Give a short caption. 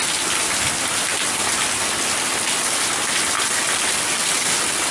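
Heavy rain falling onto a water-covered street and lawn: a steady, even hiss dense with small drop splashes.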